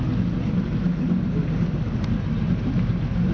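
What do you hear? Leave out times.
Small tour boat's engine running steadily at cruising speed, with water and wind noise over it.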